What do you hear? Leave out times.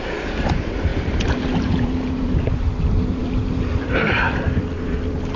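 Wind buffeting the microphone over seawater washing against the rocks, a steady low rumble with uneven surges.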